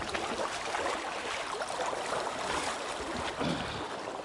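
River water sloshing and splashing around a wading angler's legs as he moves through the current, with many small splashes over the steady rush of water.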